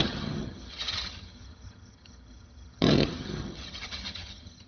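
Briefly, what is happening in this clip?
Consumer fireworks cake (Brothers Pyrotechnics Pyrolife, a 500 g 65-shot cake) firing its shots.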